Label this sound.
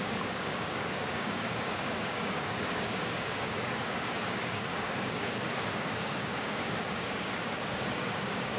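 waterfall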